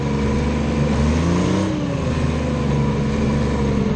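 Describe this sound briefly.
Detroit Diesel 3-53 three-cylinder two-stroke diesel of a Clark 664B skidder running under load as the machine drives, heard close to its exhaust stack.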